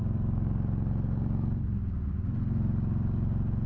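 Harley-Davidson Electra Glide's V-twin engine running steadily at highway cruising speed, heard from the rider's seat. About halfway through, the engine note dips briefly.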